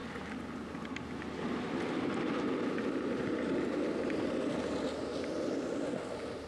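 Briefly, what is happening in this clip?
Longboard wheels rolling on asphalt.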